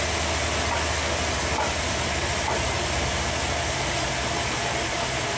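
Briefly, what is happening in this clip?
Sawmill band saw machinery running with a steady mechanical hum and hiss.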